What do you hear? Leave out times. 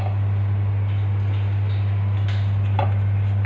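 A metal spoon clinks and scrapes against a non-stick frying pan a handful of times while a pancake is worked and turned, over a steady low hum.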